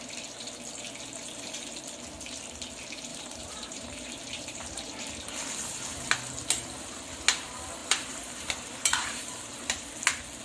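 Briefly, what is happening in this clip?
Diced potatoes deep-frying in hot oil in an aluminium wok, a steady sizzle.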